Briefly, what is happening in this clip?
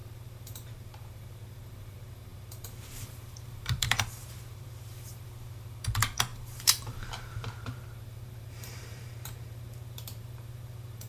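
Computer keyboard keystrokes and clicks, sparse and in short clusters with pauses between, over a steady low electrical hum.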